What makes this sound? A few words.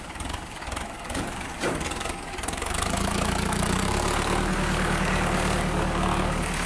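diesel engine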